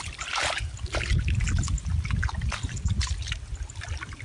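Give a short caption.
Hands splashing and sloshing in shallow muddy paddy water, reaching inside a bamboo fish trap to feel for trapped fish, in irregular splashes.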